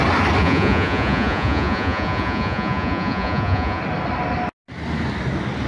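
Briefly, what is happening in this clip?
A tram running on city street tracks amid traffic noise.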